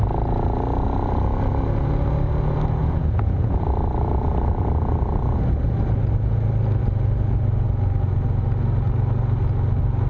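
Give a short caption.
A vehicle engine running steadily while driving off-road over grass and sand, heard as a continuous low drone with tyre and chassis noise.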